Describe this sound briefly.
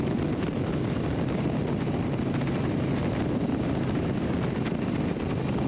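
Harley-Davidson Sportster Iron 883's air-cooled V-twin running at cruising speed through Vance & Hines aftermarket pipes, with wind rushing over the microphone.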